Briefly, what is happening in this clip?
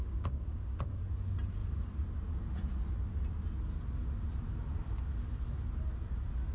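Heavy cleaver chopping roast duck and roast pork on a thick round wooden chopping block.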